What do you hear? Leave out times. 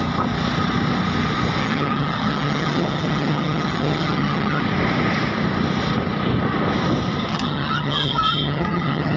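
A motorcycle being ridden along a road: its engine running steadily under continuous wind and road noise.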